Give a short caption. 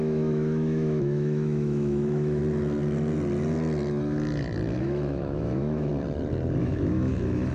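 2007 Yamaha YZ450F's 450 cc four-stroke single-cylinder engine, on a 2moto snowbike track conversion, revving up and down again and again under load in deep powder.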